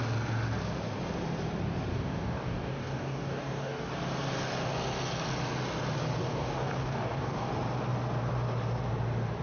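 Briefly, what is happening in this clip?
Road traffic.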